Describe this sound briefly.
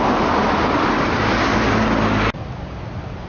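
Outdoor wind rushing over the camera microphone as a steady hiss and rumble.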